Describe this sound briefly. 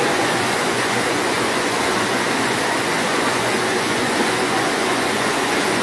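Steady rush of running water from a water slide and pool.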